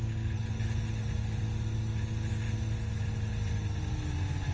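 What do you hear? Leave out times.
Jet ski engine running steadily at cruising speed.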